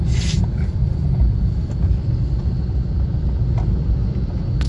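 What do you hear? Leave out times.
Low, steady rumble of a car's engine and running gear heard from inside the cabin while moving slowly in a toll-plaza queue.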